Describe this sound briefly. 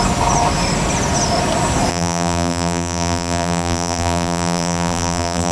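An insect chirping steadily in an even rhythm of short, high-pitched pulses, over a faint outdoor background.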